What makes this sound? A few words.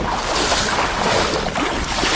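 water splashing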